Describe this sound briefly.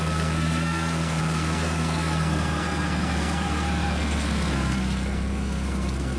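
A farm machine's engine running steadily, with a whining tone above it that wavers in pitch.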